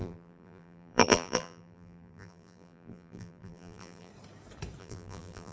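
A utensil clinking against a glass mixing bowl: one click at the start, then a quick cluster of ringing clinks just over a second in, followed by faint light clicks and scraping as cocoa is tipped in and mixed.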